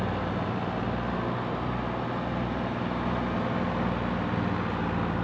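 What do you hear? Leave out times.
Fiat 480 tractor's three-cylinder diesel engine running steadily under load, driving a wheat thresher through its PTO shaft.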